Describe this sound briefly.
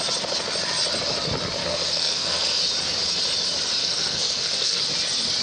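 Turbine helicopters running close by: a steady, loud mix of rotor and turbine noise as one lifts off and departs while another's rotors turn on the pad.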